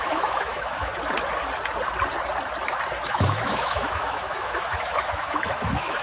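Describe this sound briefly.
Shallow river running over stones.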